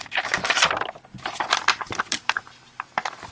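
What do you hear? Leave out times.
Scratching and rustling of paper in irregular bursts: a pastel pencil working on a colouring-book page, and a sheet of greaseproof paper being slid over it.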